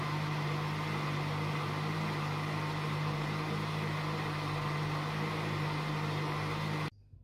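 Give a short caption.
Elekta countertop blender blending chikoo and milk.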